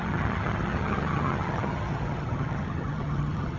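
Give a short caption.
City street traffic: a steady rumble of cars.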